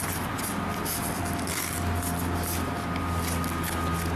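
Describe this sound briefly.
Hook-and-loop (Velcro) strips being torn apart in several short rips as a massage chair's backrest pad is pulled off the seat pad, with leather pads rustling, over a steady low hum.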